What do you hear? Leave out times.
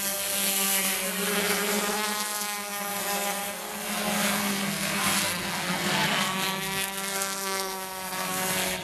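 Four-cylinder stock car engines racing in a pack around a short oval, running hard, with their pitch rising and falling as the cars pass and work through the corners.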